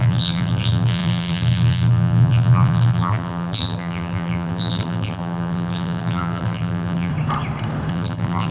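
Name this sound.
wren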